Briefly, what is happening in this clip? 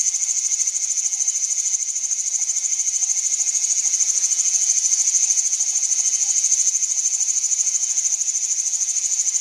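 A steady, high-pitched chorus of night insects, crickets by the sound of it, running unbroken, with a few faint short ticks over it.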